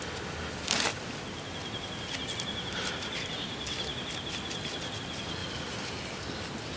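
Fingers rubbing and crushing lumps of pipe clay on a rock: faint gritty clicks, with a brief louder scrape about a second in. A high, rapidly pulsing animal trill runs for several seconds in the background.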